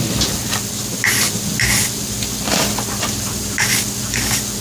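A small plastic palette knife clicking against a small cup as wet acrylic paint is scraped off and wiped into it: about five short, sharp clicks at uneven intervals.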